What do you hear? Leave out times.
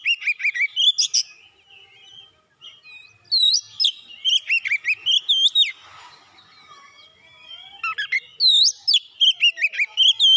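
Oriental magpie-robin (kacer) singing.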